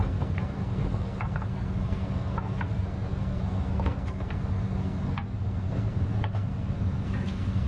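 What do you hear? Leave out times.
Kachoris and samosas deep-frying in iron kadais: hot oil sizzling over a steady low hum, with scattered light knocks of the rolling pin and utensils.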